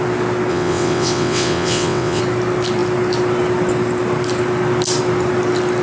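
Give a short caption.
Mukbang eating sounds: chewing and lip smacks with scattered sharp clicks.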